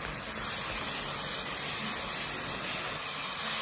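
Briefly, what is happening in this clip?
Sliced pork neck sizzling in a frying pan as it is stir-fried in gochujang sauce.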